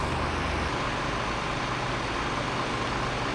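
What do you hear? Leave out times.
Steady drone of idling fire-engine diesel engines with an even hiss over it.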